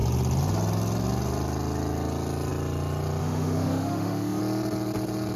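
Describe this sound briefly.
1955 Chevy drag car's twin-turbo big-block engine launching hard and accelerating down the strip.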